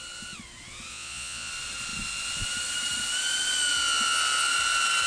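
DJI Avata FPV drone's ducted propellers whining as it comes down to land on return-to-home. The pitch dips briefly about half a second in and then holds steady, growing louder as the drone comes close.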